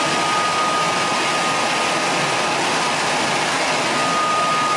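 A machine running: a loud, steady rushing noise with a high, steady whine through it.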